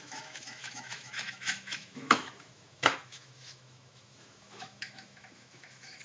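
Light metallic clicks and taps as nuts are fitted by hand onto the pivot bolts of a golf cart starter generator, with two sharper clicks between one and a half and two and a half seconds in.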